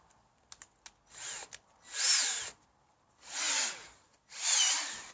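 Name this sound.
cordless drill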